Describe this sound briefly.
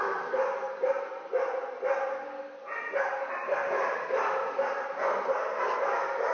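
Two puppies yipping and barking almost without pause as they play-fight.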